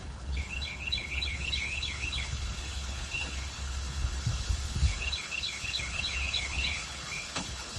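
A songbird sings two quick phrases of rapidly repeated chirping notes, about half a second in and again past the middle, over a low wind rumble on the microphone. A single sharp click comes near the end.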